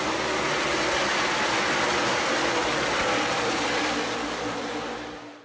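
A pack of NASCAR Cup stock cars running past at racing speed, their V8 engines blending into one loud, continuous engine noise. The sound fades out near the end.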